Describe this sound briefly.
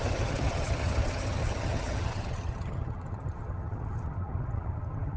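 Bubba Blade electric fillet knife running, its motor driving the reciprocating blades as they saw along the backbone of a crappie.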